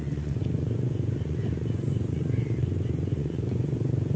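Open-field ambience: a steady low drone with a constant high-pitched insect buzz over it, and a few faint short chirps.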